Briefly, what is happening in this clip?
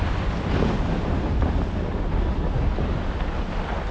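Wind rushing and buffeting over the GoPro's microphone during a downhill ski run, with the skis hissing and scraping over the snow.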